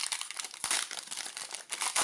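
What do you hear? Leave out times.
Foil wrapper of a Panini Score trading-card pack crinkling and tearing as it is opened by hand.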